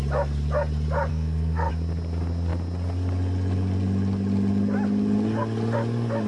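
A dog barking in a quick run of short barks, pausing midway and barking again near the end. Under it a 1982 Toyota Cressida's inline-six engine runs steadily, its pitch climbing and then dropping suddenly near the end as the automatic transmission shifts up.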